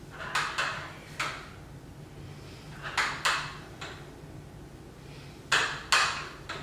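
Adjustable block-style dumbbells clinking and rattling with each lateral raise: three clusters of sharp clacks about two and a half seconds apart, one per rep.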